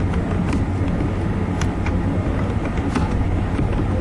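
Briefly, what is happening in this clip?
Computer keyboard keys clicking now and then as a word is typed, over a steady low background rumble.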